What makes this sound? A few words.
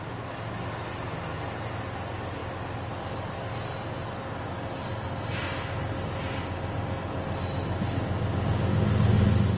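diesel locomotive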